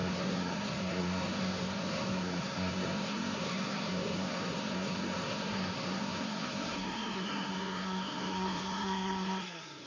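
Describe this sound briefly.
Mitsubishi TL231 23cc two-stroke brush cutter engine revved up to a high, steady speed.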